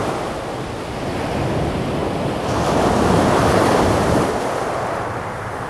豐原里, Taitung City - Waves
Waves, Very hot weather
Zoom H2n MS+XY